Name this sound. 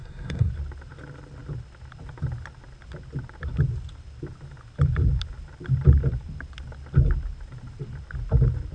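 boat hull waves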